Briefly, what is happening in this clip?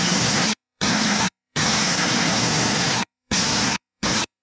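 Sawmill machinery running steadily: an engine drone under a broad, hissing noise.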